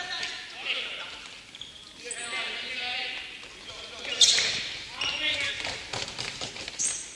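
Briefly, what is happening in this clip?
A futsal ball being kicked and bouncing on a hardwood gym floor, the impacts echoing in the hall, with short high squeaks of sneakers on the floor and players shouting.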